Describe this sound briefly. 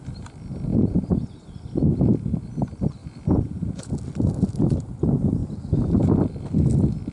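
Wind buffeting the microphone outdoors.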